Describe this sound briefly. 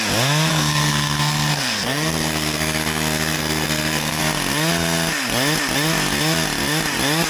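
Two-stroke chainsaw ripping lengthwise along a spruce log.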